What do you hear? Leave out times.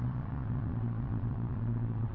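A line of cars driving past one after another.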